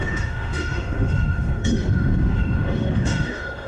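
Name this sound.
vehicle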